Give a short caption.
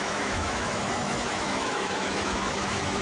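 Shark upright vacuum cleaner running steadily as it is pushed over carpet, sucking up dry soil: an even airflow noise with a steady low hum underneath.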